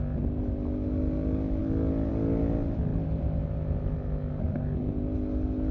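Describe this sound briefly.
Yamaha MT-07 parallel-twin with an SC-Project aftermarket exhaust, heard onboard.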